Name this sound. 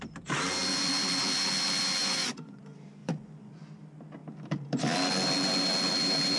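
power drill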